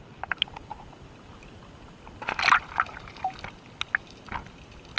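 Small waves slapping and splashing against a waterproof camera housing bobbing at the sea surface, with a louder splash about two and a half seconds in and a few sharp clicks after it.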